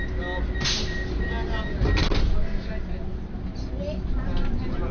Binaural recording of a short metro ride from Schwedenplatz station.
recorded with Soundman OKM + Sony D100
posted by Katarzyna Trzeciak
Österreich, 13 July 2017